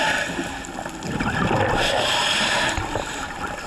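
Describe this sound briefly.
Scuba diver breathing through a regulator underwater.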